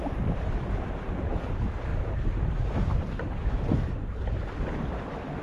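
Wind noise on the microphone over water rushing and splashing against the hull of a Sunfish sailboat moving through choppy water under sail.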